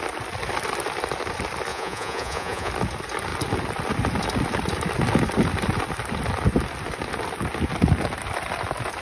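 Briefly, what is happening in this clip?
Steady rain falling on the open water of a flooded rice paddy, a continuous hiss of many small drops.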